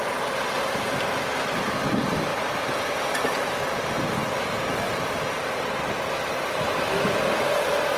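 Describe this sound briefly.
Heavy diesel engine running steadily.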